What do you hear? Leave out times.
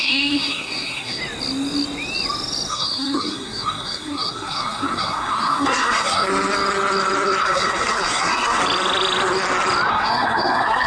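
Insects chirping in a steady, fast pulse with birds twittering now and then.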